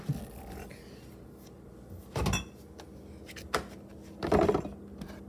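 Stainless-steel refrigerator door being handled and pulled open: a series of knocks, clicks and short rustling bursts, the loudest a little after the middle, over a faint steady hum.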